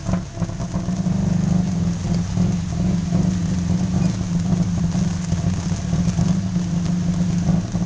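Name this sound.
tuk tuk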